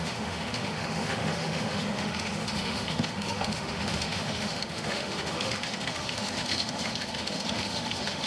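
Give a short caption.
Battered cod pieces deep-frying in a pot of hot oil.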